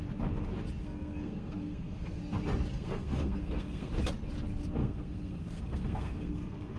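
Hyundai HX220AL excavator running, heard from inside its cab: a steady low engine rumble with a thin hum that cuts in and out, and several sharp metal knocks as the machine works.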